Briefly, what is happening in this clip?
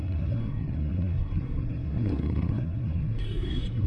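Harley-Davidson V-twin engine running steadily at low road speed under the rider, heard from on the motorcycle.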